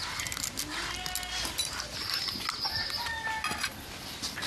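A few sharp clinks and light scrapes of steel bowls and plates being handled, the loudest about two and a half seconds in, with faint chicken clucks in the background.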